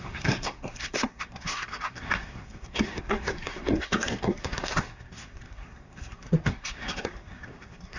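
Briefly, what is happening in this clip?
A sheet of paint protection film being handled and peeled: crinkling and peeling sounds in irregular bursts.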